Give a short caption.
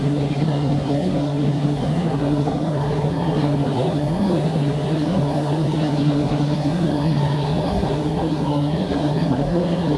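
Maybach diesel engines of a Class 42 'Warship' diesel-hydraulic locomotive running steadily under power, heard from a carriage window of the train it hauls, along with wheel and rail noise.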